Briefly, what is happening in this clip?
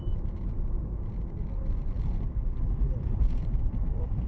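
Car driving with heavy road and engine rumble.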